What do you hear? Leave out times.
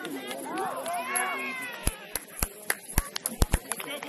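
Indistinct shouts and calls from rugby players and sideline onlookers across an open field, several voices overlapping without clear words.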